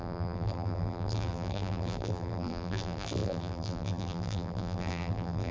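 Several sharp metal knocks and clanks from hand work on a car engine and its bay, the loudest about three and a half seconds in with a brief ring. Under them run a steady low hum and a faint steady high tone.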